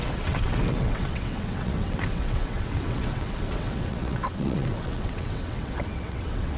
Very Close to Hereford Cattle at Bredenbury, Herefordshire, UK - On The Farm
I am standing quite still against the fence while a number of Herefords come close enough to sniff my coat and chew the shotgun mic cover. Eventually they get bored and begin to wander away. Recorded with a Mix Pre 3, 2 Sennheiser MKH 8020s and a Rode NTG3.